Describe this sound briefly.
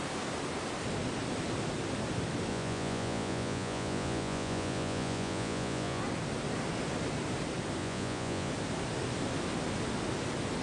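A large waterfall's steady rush of water pouring over a wide rock ledge into the pool below.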